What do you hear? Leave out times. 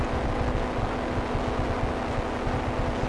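Weight-shift microlight trike in cruise flight: its engine and propeller drone steadily, with wind rushing over the microphone.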